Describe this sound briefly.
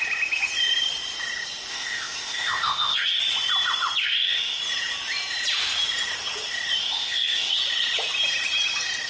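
Birdsong ambience.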